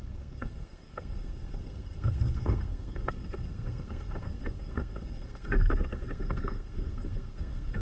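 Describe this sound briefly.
Wind rumbling on an outdoor camera's microphone in irregular gusts, with scattered knocks and rustles.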